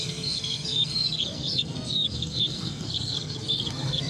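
A flock of baby chicks peeping continuously: many short, high-pitched calls, each falling in pitch, overlapping several times a second.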